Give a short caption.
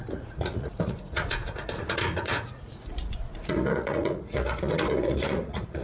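Hand tools and a metal bracket clinking and knocking as the bracket is fitted and bolted onto a bonnet hinge, with scattered short clicks and a few denser bursts of handling noise.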